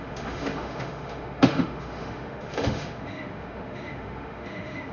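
Microwave oven door shutting with a thunk about one and a half seconds in, among a few lighter knocks, then three short beeps from its keypad as it is set to heat.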